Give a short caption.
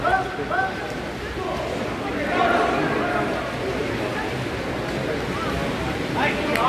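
Shouted calls from spectators and players ringing in an echoing indoor pool hall, over the steady splashing of swimmers in the water.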